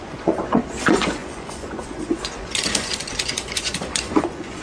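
A person drinking water from a plastic bottle: a few gulps and knocks in the first second and a half, then about a second of crackling near the middle.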